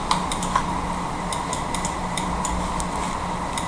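Scattered, irregular faint clicks of a computer keyboard and mouse over a low steady hum.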